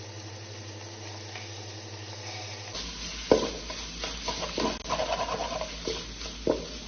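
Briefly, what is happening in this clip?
Wooden spatula stirring and scraping shredded chicken against the side of an aluminium pot, over a steady sizzle of sautéing in oil. The scrapes and knocks come in bunches.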